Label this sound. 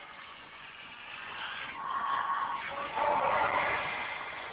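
traffic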